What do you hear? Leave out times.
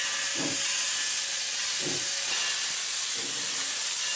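1920-built 4-6-0 narrow-gauge steam locomotive starting a train.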